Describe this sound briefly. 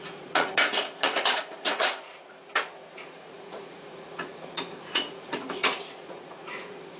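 Stainless steel mixing bowl knocking and clanking against the metal bowl cradle of a Hobart floor mixer as it is lifted and fitted in place.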